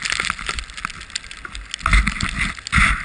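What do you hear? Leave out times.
Snowboard sliding through deep powder snow.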